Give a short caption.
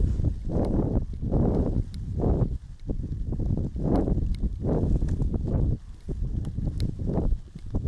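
Mountain bike descending a bumpy dirt forest trail.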